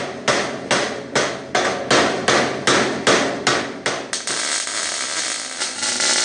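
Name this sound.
hammer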